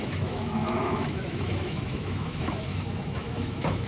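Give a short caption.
A steady low hum under a busy kitchen background.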